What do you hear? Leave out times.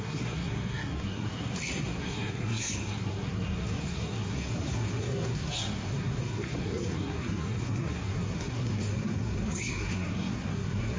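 A large flock of feral pigeons cooing in a continuous low chorus, with a few sharp high chirps now and then.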